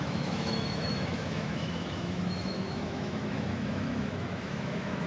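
Steady street traffic noise, a continuous rumble and hiss with no distinct events.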